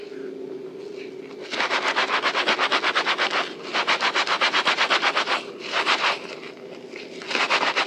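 Soap-soaked kitchen sponges squeezed rapidly in thick lather in a basin of soapy water: wet squelching, about eight squishes a second, in two runs of about two seconds each, then a few shorter bursts near the end.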